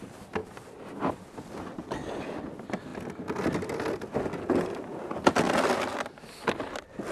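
Plastic ice-fishing sleds being shifted and handled on snowy ice: rough scraping and rustling of the plastic with scattered knocks of gear, one sharper knock about five and a half seconds in.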